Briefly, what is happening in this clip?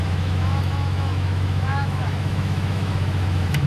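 Cabin sound of a 2002 MCI D4000 coach bus underway: a steady diesel engine drone with road noise.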